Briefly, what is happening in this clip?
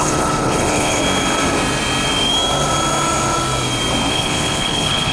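Electric motors and rotors of an E-flite Blade CP collective-pitch RC helicopter running on an 11.1 V battery: a steady whine with several tones that drift slightly in pitch.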